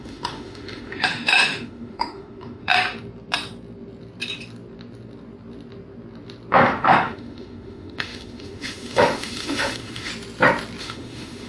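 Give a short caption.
A steel spoon scraping cooked shredded beef out of a glass bowl into a nonstick frying pan, with sharp clinks of metal on glass and pan.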